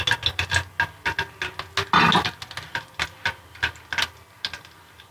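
Cumin seeds frying in hot oil in a metal wok, giving irregular small crackles and pops, several a second. A brief louder sound comes about two seconds in.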